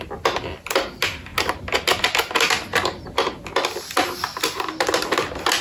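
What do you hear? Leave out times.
Light, irregular clicks and taps of hands handling a plastic Nerf blaster.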